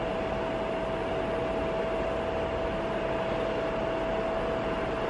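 Cooling fan of a 19-LED wash moving head light running steadily: an even hiss with a thin, constant whine through it. The uploader finds the fan not really quiet.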